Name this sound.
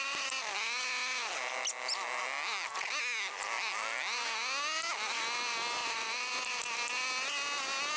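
ATV engine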